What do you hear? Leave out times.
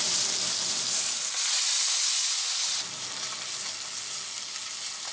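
Whole fish frying in hot oil in a stainless steel wok.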